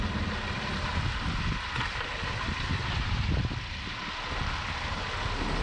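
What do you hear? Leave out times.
Steady low rumble of street traffic with engine noise, swelling and easing slightly without any distinct event.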